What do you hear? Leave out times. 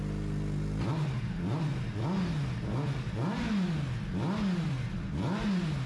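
2022 Suzuki Hayabusa's 1340cc four-cylinder engine, just cold-started, idling steadily through small aftermarket eBay slip-on mufflers.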